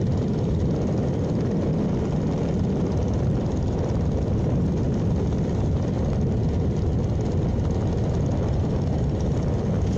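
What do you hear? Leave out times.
Motorcycle riding at a steady speed, heard from the rider's seat: the engine running evenly under a loud, constant rush of wind on the microphone.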